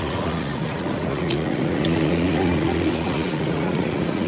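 Street traffic: the steady low hum of vehicle engines running close by, with a few faint ticks over it.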